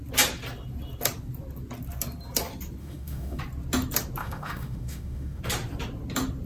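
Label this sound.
knitting machine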